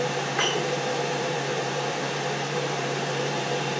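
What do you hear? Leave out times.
Steady whir and hum of a Creality CR-10 3D printer's control-box cooling fans running with the printer switched on.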